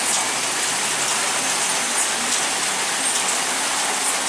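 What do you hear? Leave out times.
Heavy rain hissing steadily on the road.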